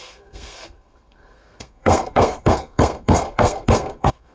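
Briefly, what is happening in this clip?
Hand sanding the edge of a lightweight plywood board with a sanding block.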